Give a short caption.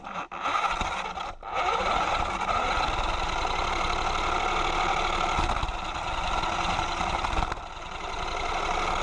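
Radio-controlled car's motor and gears running as it drives across the floor, heard close up from on board the car.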